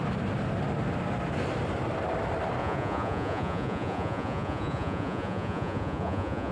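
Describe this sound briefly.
Steady road traffic noise.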